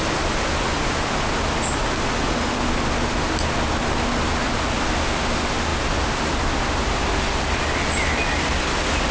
Soundscapes > Urban
AMBPark In the rhododendron bush, distant grass cutting at Brunnsparken, Ronneby, Sweden
Recorded 14:46 09/06/25 Inside a large rhododendron bush. A very windy day in the park, but a hill blocks out most of the wind here. There's leaves rustling, somewhat because of blackbirds rummaging by the ground. Some bird sounds from seagulls too. In the distance there's a park maintinence vehicle used for cutting grass, as well as some traffic. Zoom H5 recorder, track length cut otherwise unedited.
Ronneby, Blackbirds, Bush, Leaves, Sweden, Windy, People, Field-Recording, Traffic, Trees, Park, Distant, Brunnsparken, Rummaging, Maintenance, Inside